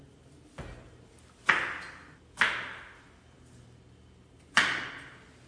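Kitchen knife chopping a red bell pepper on a cutting board: a soft knock a little before a second in, then three sharp chops, each trailing off briefly.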